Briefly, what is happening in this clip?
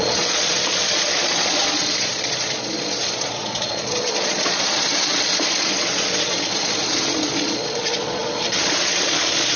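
Vacuum cleaner running with a steady motor whine, sucking up dirt.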